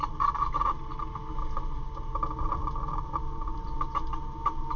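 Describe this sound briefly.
Bus in motion heard from inside the cabin: a steady engine and road rumble under a constant high-pitched tone, with scattered sharp clicks.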